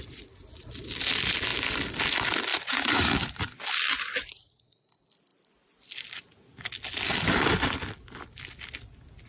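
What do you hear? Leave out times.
Clinging plastic wrap crinkling and tearing as it is pulled off silicone resin molds.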